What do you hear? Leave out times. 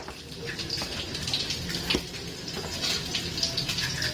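Metal spoon clinking and scraping against a ceramic bowl as raw chicken is seasoned and mixed, over a steady hiss and low hum of kitchen background noise.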